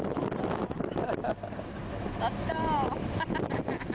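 Wind rushing in through the open windows of a moving Renault 19 and buffeting the microphone, over the car's running noise, with brief voices and laughter.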